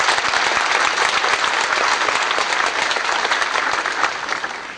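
A large crowd applauding steadily, dying down near the end.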